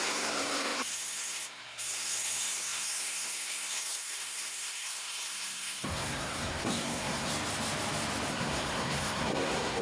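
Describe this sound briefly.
Metal-prep work on a VW Karmann Ghia's steel floor pan: a cordless angle grinder running against the steel and an abrasive scuff pad rubbed by hand over the pan.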